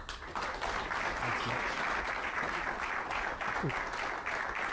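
Audience applauding, many hands clapping steadily. It starts abruptly as a speaker is introduced.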